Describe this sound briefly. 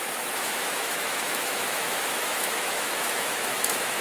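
Meat sizzling on a flaming grill grate: a dense, crackling hiss that grows steadily louder.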